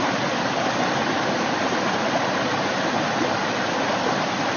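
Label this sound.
stream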